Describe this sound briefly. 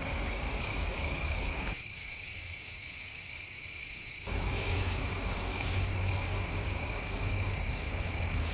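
Steady chorus of insects making a continuous high-pitched shrill.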